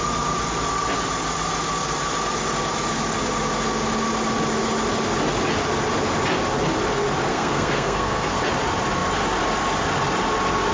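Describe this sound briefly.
A train moving through the station: a steady whine that slowly falls in pitch over the rumble of the train.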